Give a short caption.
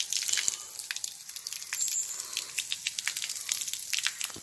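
Water pouring from the outlet of a siphon pipe and splattering onto a wet concrete roof, an irregular patter of drips and splashes. It is muddy water and sediment being siphoned out of the bottom of a water tank.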